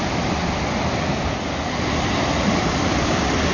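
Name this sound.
waterfall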